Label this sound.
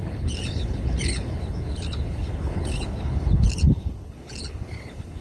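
gulls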